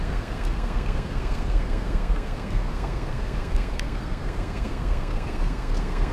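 Kayak paddle strokes in river water, with a steady wash of water noise and a low, buffeting rumble of wind on the microphone. A single sharp click about three and a half seconds in.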